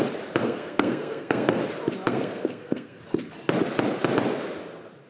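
Fireworks going off: a rapid, irregular run of loud bangs, about two a second, each trailing off in a rolling echo.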